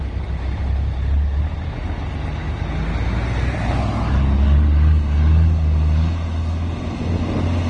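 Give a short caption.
Diesel engines of Peterbilt 379 semi trucks hauling heavy loads, running and pulling away, their engine note changing pitch several times as they work through the gears.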